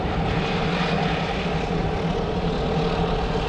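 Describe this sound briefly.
Pilatus PC-21's PT6A turboprop engine running at low power on the ground, its propeller turning.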